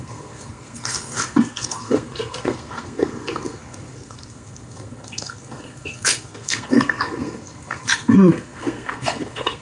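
Close-up eating sounds: lips smacking and sucking on fingers and a fried chicken wing, with chewing and sharp wet mouth clicks. A short rising pitched sound comes about eight seconds in.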